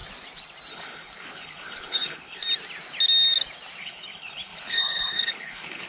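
Metal detector sounding its target tone over a buried piece of metal: two short beeps, then two longer tones, all at one steady high pitch. Faint bird chirps run underneath.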